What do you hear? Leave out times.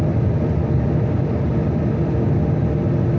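Car driving at motorway speed: a steady low rumble of tyres and engine with a faint steady hum, unchanging throughout.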